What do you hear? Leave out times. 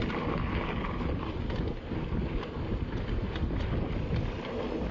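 Mountain bike riding downhill on a rough trail: wind rushing over the GoPro's microphone, tyres rumbling on the ground, and the bike rattling with frequent sharp knocks.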